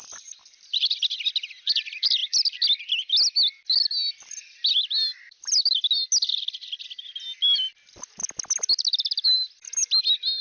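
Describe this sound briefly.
Red-billed leiothrix (Pekin robin) singing: a fast, continuous run of warbling phrases, with notes sliding quickly up and down.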